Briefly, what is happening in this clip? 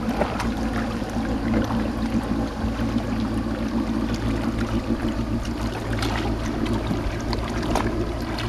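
Fishing motorboat's engine running steadily with a low, even hum as the boat comes back into harbour.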